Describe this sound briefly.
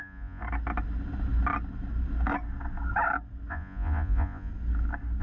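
Wind buffeting the microphone of a camera mounted on a hang glider's wing as the glider launches and flies, a steady deep rumble. Short irregular higher-pitched chirps and flutters run over the rumble.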